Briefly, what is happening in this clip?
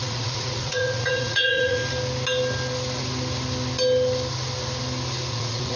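Shredded cabbage and capsicum frying in oil in an aluminium kadhai, a steady sizzle, with a metal spoon stirring and scraping.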